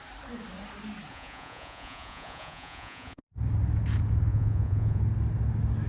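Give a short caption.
A tiered stone fountain splashing into its pool, heard as a steady hiss of falling water, with faint voices in the distance.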